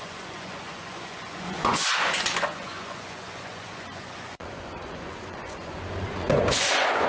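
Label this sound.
aerosol can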